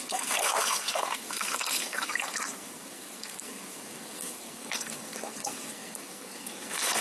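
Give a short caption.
Grass rustling and crackling in irregular spurts where a grass snake moves through it with a fish.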